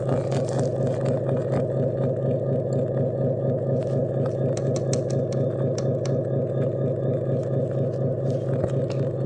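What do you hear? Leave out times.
Simulated diesel engine idling from the sound unit of a 1/14-scale Fury Bear IVECO RC dump truck.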